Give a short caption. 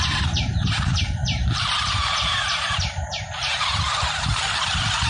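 Small electric motors of toy remote-control vehicles whining at high pitch, cutting out and starting again several times as the throttle is pulsed.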